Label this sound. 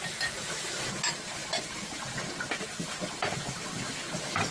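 kitchenware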